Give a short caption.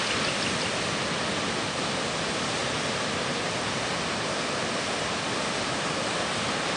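Rough ocean surf breaking and washing up a sand beach at high tide.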